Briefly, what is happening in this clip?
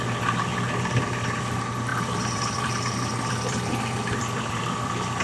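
Handheld electric drill running steadily with a constant whine, its bit boring a hole into a wooden airgun stock.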